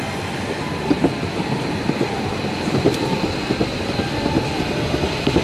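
Electric skateboard wheels rolling over a paved path: a steady rumble with irregular short knocks.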